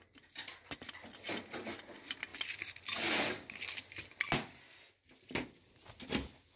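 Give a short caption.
Irregular knocks, clicks and rustling of objects being handled and shifted about on a cluttered shelf.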